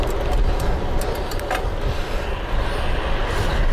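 Wind buffeting the microphone of a bicycle-mounted camera, with steady tyre noise from a road bike rolling on tarmac at about 16 mph. There are a couple of short clicks about one and a half seconds in.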